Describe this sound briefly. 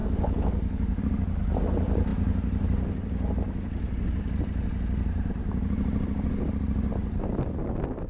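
Adventure motorcycle engine running under way.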